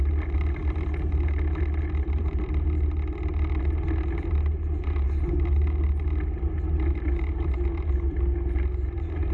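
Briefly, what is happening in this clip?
Honda ATV's engine running at a steady pace while riding a dirt trail, with no big revs.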